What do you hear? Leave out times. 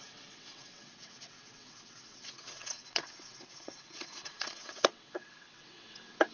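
Cloth rubbing oil finish into a wooden cutting board, a steady scrubbing hiss. A few sharp wooden knocks as the board is turned and handled on the bench.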